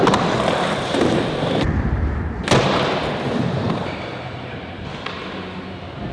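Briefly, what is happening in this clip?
Skateboard wheels rolling on a concrete floor, broken by several sharp cracks and slaps of boards popping and landing on the concrete and obstacles, with echo from a large hall.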